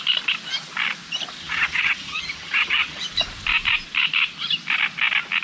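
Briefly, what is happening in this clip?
Frogs croaking in a reed-bed marsh, calling in runs of short, rapid rasping notes. The runs come in bursts with a short lull in between.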